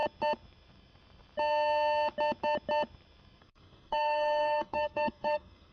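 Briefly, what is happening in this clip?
Computer beep pattern.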